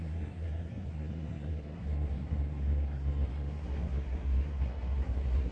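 A low, steady engine rumble that grows louder about one and a half seconds in and eases off near the end.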